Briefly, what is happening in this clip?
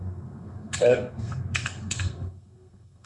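Computer keyboard keystrokes: a handful of separate taps as a word is typed.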